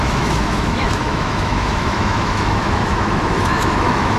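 Outdoor city street background: a steady low rumble of road traffic with indistinct voices of people nearby.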